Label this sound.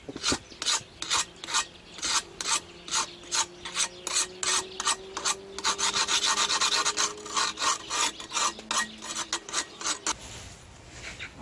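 blade scraping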